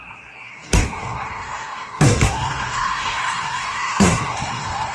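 Aerial fireworks bursting: five sharp bangs, the first about half a second in, two close together in the middle, one later and one near the end, with children's voices cheering in between.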